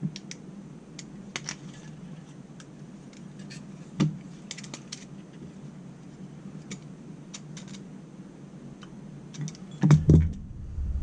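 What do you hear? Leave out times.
Metal parts of a Holley 4150 carburettor baseplate being handled and fitted together by hand on a workbench: irregular light clicks and ticks, with a few louder knocks and dull thumps scattered through.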